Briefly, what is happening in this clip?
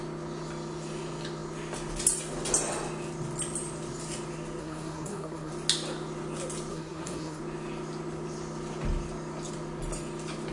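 Scattered clinks and light knocks of plates and a small sauce cup while food is picked up and eaten by hand, a few sharp ones spread through, over a steady hum.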